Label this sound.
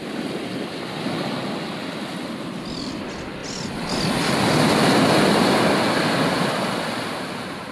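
ocean waves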